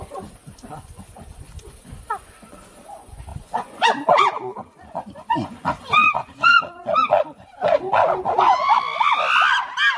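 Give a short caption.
Chimpanzees calling.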